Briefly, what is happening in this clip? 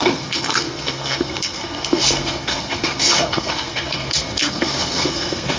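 Close-up eating sounds of crispy pata, deep-fried pork leg: biting, chewing and crunching the crisp skin, with many short, irregular clicks and smacks as the meat is torn apart by hand.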